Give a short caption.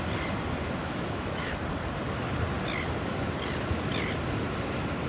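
Ocean surf breaking on a rocky shore, a steady rush of waves, with short high chirps scattered throughout.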